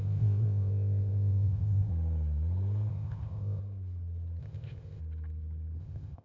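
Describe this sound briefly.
Jeep Wrangler Rubicon engine revving up and down under load as it drives through deep slushy snow.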